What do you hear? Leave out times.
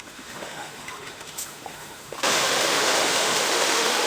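A low engine-like note that shifts in pitch, with faint voices and a few knocks.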